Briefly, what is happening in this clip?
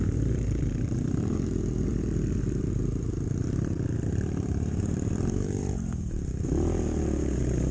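Enduro motorcycle engine running steadily.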